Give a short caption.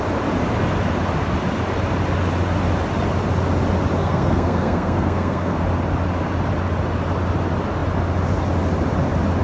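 Small surf breaking and washing up the sand at the shoreline, a steady wash of noise with a steady low hum underneath.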